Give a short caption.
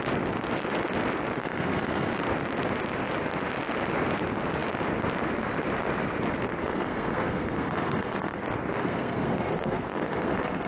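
Wind buffeting a helmet camera's microphone as the rider gallops on horseback, with many faint irregular knocks mixed into the rush.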